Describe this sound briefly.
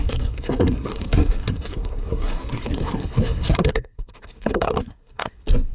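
Handheld camera jostling and rustling as someone hurries through grass and gorse, with irregular knocks and scrapes.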